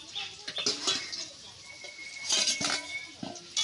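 Steel lid, an upturned steel bowl, clanking against an iron kadai as it is lifted off, and a metal spatula knocking in the pan. Several sharp metal clanks, the loudest about two and a half seconds in, one followed by a short ringing tone.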